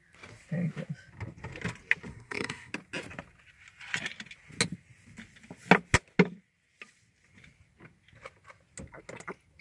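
Irregular clicks and knocks with rustling inside a parked car, the loudest pair of sharp knocks about six seconds in.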